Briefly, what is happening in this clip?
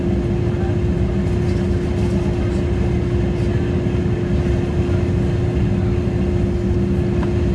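Steady running noise inside a moving regional passenger train: a low rumble with one constant droning tone that holds unchanged.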